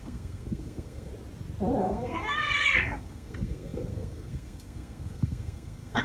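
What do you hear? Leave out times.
Cat meowing several times in drawn-out calls whose pitch wavers.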